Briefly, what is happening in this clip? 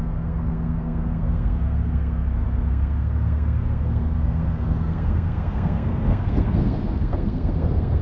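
Car driving: steady road and engine noise with a low hum.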